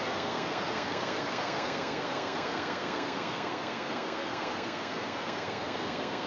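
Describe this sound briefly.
Ocean surf breaking and washing over a rocky shore: a continuous rush of churning water that slowly swells and eases, with no single sharp crash standing out.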